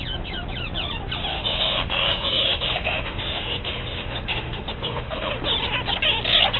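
A squirrel chattering and squeaking in rapid, high chirps, over a faint steady low hum.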